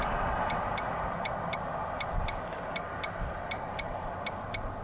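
Rapid, regular ticking, about four short ticks a second, over a low steady rumble. A louder rushing noise fades away in the first second.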